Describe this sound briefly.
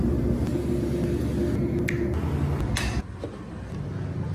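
Sharp wooden clicks as the small moving parts of a hand-carved wooden model pickup truck are worked by hand, over a steady low hum.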